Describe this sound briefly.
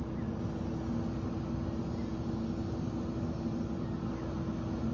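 JCB 3DX backhoe loader's diesel engine running steadily as its front loader bucket works the stone pile, with several bursts of rocks clattering and scraping against the steel bucket and tipping into a tractor trolley.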